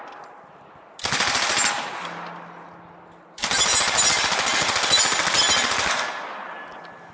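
Lage Mfg MAX-41A Pulse Rifle firing in rapid automatic bursts: a short burst about a second in, then a longer burst of about two and a half seconds from near the middle, each trailing off in echo.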